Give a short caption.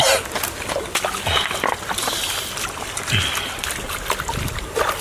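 Shallow stream water splashing and trickling irregularly as hands swish and scrub raw squid in a wicker basket set in the water.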